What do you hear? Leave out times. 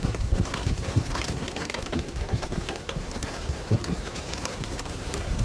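Rain falling in a thunderstorm, with many sharp drop ticks and an uneven low rumble of gusts.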